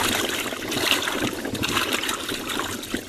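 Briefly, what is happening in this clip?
Large live fish thrashing in a hand-held net in shallow water: continual splashing and trickling water, with many quick slaps.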